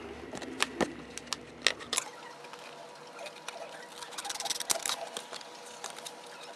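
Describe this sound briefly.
Small, scattered clicks and taps from handling a mechanical pencil and its parts.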